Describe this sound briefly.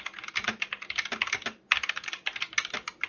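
Typing sound test on a 60% mechanical keyboard fitted with stock, unlubed optical silver linear switches.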